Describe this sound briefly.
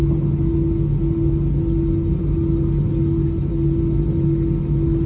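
Steady drone inside an airliner cabin on the ground before takeoff.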